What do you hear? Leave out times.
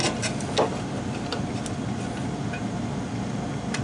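Sharp clicks and taps of small hard objects, a soldering iron and a circuit board handled on a workbench during desoldering.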